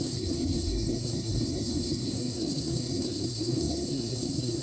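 Steady blowing hiss with a low hum from a heat tool shrinking heat-shrink tubing over a crimped wire splice.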